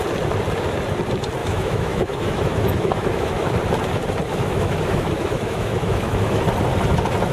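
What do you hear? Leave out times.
Steady rush of wind on the microphone over the engine and tyre noise of a moving off-road vehicle on a sandy track.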